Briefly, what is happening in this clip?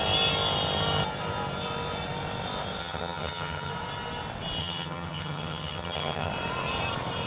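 A pack of motorcycles running together, with voices and long, steady high-pitched tones over the engine noise.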